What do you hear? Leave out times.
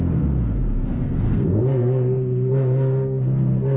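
Honda Civic EG's SOHC VTEC four-cylinder engine and exhaust heard from inside the cabin while driving.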